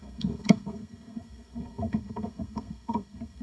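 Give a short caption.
Close handling noise of a wire and washer being fitted by hand onto a screw terminal on a wooden pedal contact board: scattered small clicks and taps of metal hardware.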